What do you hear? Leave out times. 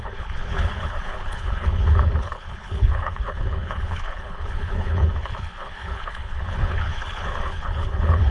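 A touring sea kayak being paddled on calm sea.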